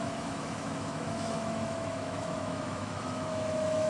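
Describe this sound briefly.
Electric Copenhagen S-train heard from inside the carriage: a steady rumble of wheels on rail under a single motor whine that slowly falls in pitch as the train slows toward a station.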